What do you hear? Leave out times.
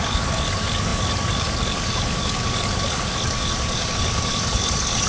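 A steady engine-like drone with a constant thin whine over it.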